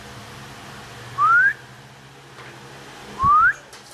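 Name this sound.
whistle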